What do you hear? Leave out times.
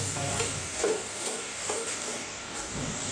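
Kitchen knife chopping garlic cloves on a wooden cutting board.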